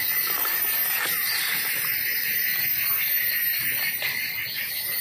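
Steady chorus of forest insects, a high-pitched buzzing and trilling, with a sharp click about half a second in and a few fainter clicks and rustles as a wild mushroom is cut from the soil and handled.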